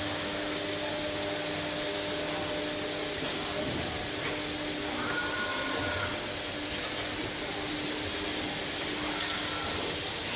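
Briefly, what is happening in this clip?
Woodworking CNC machinery running.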